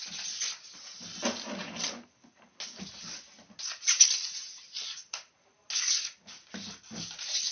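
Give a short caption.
A stick-and-string cat lure scraping and swishing over a bare concrete floor while two kittens scrabble and pounce on it. It comes in irregular bursts of scratchy noise with short pauses, with a few soft thumps mixed in.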